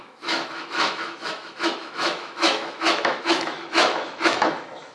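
Hand scraper scraping in short, repeated strokes, about two to three a second, across a glued-down surface on a wooden model aircraft wing, stubborn because the bond is tough. The strokes fade toward the end.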